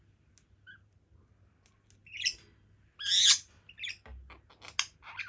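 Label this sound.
budgie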